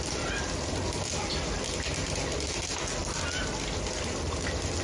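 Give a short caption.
Stew cooking in a large aluminium pot over the fire.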